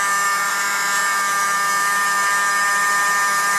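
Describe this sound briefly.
Paladone PL-1020 USB desk vacuum running, passed over dust on a wooden board: its small fan motor gives a steady high whine over an airy hiss, dipping slightly in level a couple of times.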